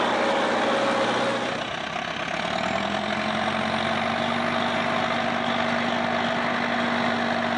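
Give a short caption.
Leyland 482 tractor's four-cylinder diesel engine running steadily while pulling a plough.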